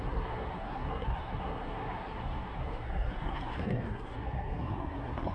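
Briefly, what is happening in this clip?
A car driving along a rough dirt road: steady engine and tyre rumble picked up by a camera mounted on the outside of the car.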